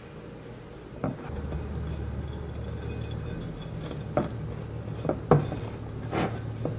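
A few light knocks and taps against a china plate as a breaded pork chop is pressed and handled on it. A low steady hum comes in about one and a half seconds in and keeps going.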